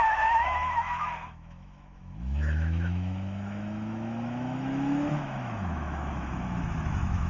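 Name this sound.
car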